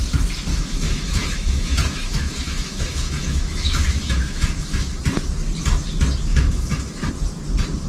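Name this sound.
marker on paper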